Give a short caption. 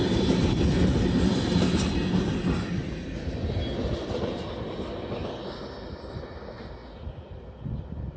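Freight train of tank cars rolling past close by, a loud, steady noise of steel wheels on rail.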